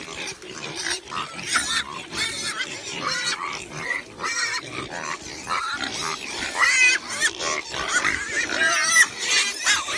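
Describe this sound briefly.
Wild boar piglets squealing as they play-fight.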